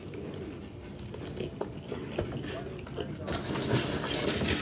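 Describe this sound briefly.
Close-miked biting and chewing of boiled corn on the cob: crunching kernels, wet mouth clicks and lip smacks, with a couple of short hums of enjoyment.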